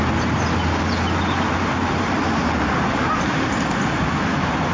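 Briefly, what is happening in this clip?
Steady outdoor background noise by a park lake.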